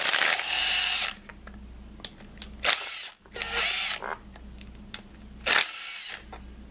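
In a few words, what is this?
power drill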